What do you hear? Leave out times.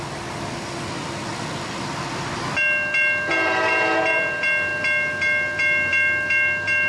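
A diesel locomotive's air horn sounding the grade-crossing signal as the train approaches: two long blasts, a short one and a final long one.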